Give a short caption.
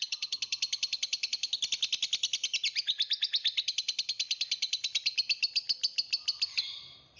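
Fischer's lovebird giving its long 'ngekek' chatter, a very fast, high rattling trill.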